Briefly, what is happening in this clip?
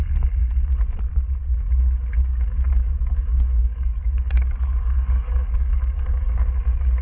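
Steady low rumble of wind buffeting the microphone of a camera riding on a moving mountain bike, mixed with the bike's tyre and rolling noise over trail and road, with scattered small rattling clicks.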